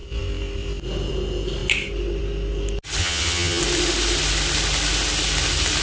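A sharp finger snap about two seconds in, then from about three seconds in a faint steady sizzle of chicken pieces and green beans stir-frying in a nonstick pan with no oil.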